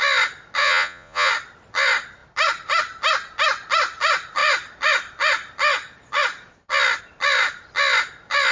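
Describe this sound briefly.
Crow cawing over and over.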